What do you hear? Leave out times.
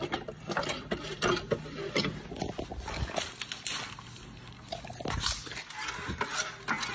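Irregular metal knocks and clanks of shop lifting equipment, a jack and engine hoist, being handled and moved under a car.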